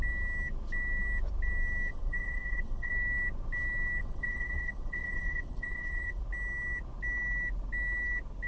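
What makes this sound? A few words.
car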